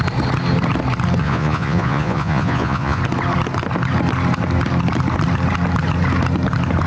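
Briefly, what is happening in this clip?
Fireworks display: aerial shells bursting overhead with a dense, continuous crackle of many small pops.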